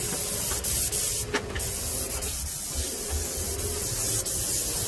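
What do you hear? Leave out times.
Graco airless paint spray gun hissing steadily as it atomizes paint onto a door, with a steady low hum underneath.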